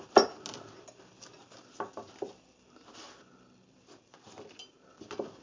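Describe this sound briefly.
Metal hand tools clinking and clattering as they are picked through.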